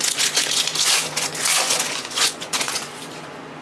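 Crinkling and tearing of a trading-card pack's foil wrapper being opened by hand: a quick, irregular run of crackles that dies away about three seconds in.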